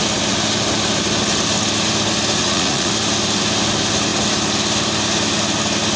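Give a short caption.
Truck-mounted water well drilling rig running steadily while drilling: a constant engine drone under a rushing noise from water and cuttings spraying out at the borehole.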